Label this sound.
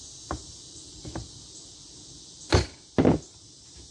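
hammer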